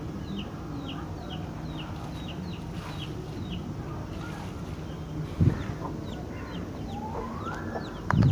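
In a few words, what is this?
chicks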